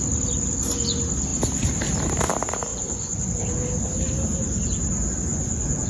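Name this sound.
rooster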